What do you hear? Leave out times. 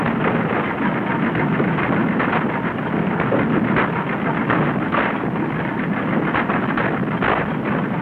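Pulp mill machinery handling pulpwood: logs tumbling and knocking together in a rotating drum barker and on the conveyors, a steady rumble with many short wooden knocks.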